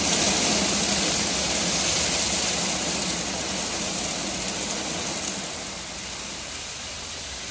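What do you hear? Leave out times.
WashTec EasyWash rollover car wash at work: the gantry's motors hum steadily while its foam brushes rotate against the car and water spray hisses.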